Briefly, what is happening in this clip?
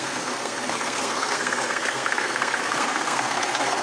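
Cummins JetScan currency counter running, its rollers pulling a stack of dollar bills through with a steady fast whirring and fluttering.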